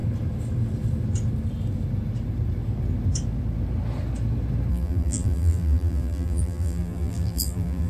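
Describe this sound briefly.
Steady low road and engine rumble heard inside the cabin of a moving Suzuki hatchback.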